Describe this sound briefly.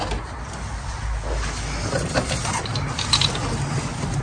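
Rubbing and light handling noises of a hand and sleeve working among engine hoses and parts.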